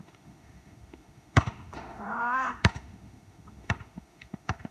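Basketball bouncing on an outdoor court: two loud bounces about a second and a quarter apart, followed by a few lighter ones. Between the two loud bounces a short wavering vocal sound rises and falls.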